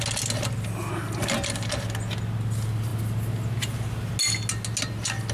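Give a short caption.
Socket ratchet clicking in short runs as the lug nuts holding a wheel spacer to the hub are run down, with the socket rubbing against the spacer in its tight recess.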